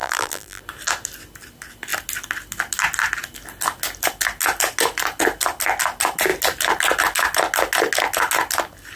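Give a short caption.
A plastic spoon stirring a thick floury paste in a glass bowl.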